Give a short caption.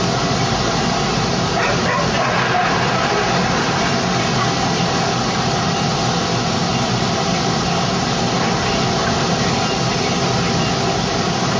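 A dog barking in three short bouts of quick barks, over steady background noise.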